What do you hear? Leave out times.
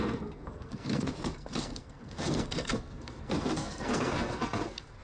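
Irregular knocks, scrapes and rattles of a wooden cabinet panel and a sheet-metal chassis being wrestled apart and lifted out by hand.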